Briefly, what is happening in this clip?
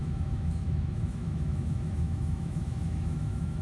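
Steady low rumble of kitchen fans and machinery running.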